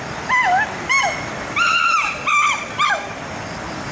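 A series of about five short, high-pitched animal calls in quick succession, each rising and falling in pitch.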